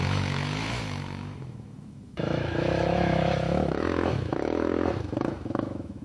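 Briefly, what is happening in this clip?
Off-road dirt bike engines revving and riding by in a string of short clips, the sound jumping abruptly at the cuts.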